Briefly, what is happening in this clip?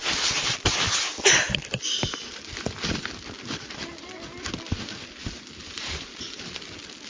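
Nylon tent fabric rustling and crinkling as someone handles it and crawls into a pop-up tent.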